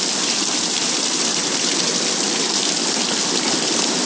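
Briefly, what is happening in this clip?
Water gushing steadily out of a large fish-transport tank and splashing onto the trailer's rusty steel bed as the tank is emptied.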